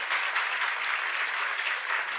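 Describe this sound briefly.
Large audience applauding in a mid-speech pause.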